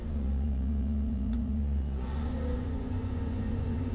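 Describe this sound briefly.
New Holland grape harvester running, heard from inside the cab: a loud, steady engine and machinery drone whose pitch shifts a few times.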